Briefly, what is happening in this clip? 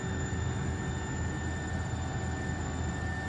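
Cabin noise inside a turbine helicopter in flight: a steady, loud drone of engines and rotor with several fixed high whine tones above it.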